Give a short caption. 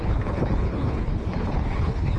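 Wind rushing over the action camera's microphone and the tyres of a Specialized Turbo Levo electric mountain bike rolling down a dirt forest trail. Constant knocks and rattles come from the bike over bumps.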